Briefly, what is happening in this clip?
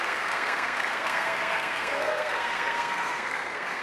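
Audience applauding, with a few voices calling out in it.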